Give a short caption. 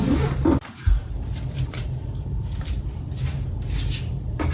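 Rustling and handling of a bag as it is packed.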